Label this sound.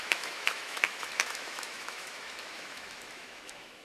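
applause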